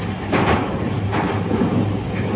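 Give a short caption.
An 81-722.1 metro car running at speed through a tunnel, heard from inside the car: a steady loud rumble of wheels and running gear.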